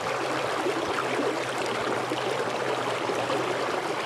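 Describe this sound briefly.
Shallow creek running over rocks: a steady rush of flowing water.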